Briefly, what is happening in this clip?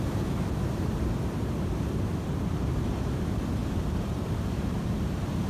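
Pacific Ocean surf breaking and foam washing over the shore, a continuous roar of water, with wind buffeting the phone's microphone.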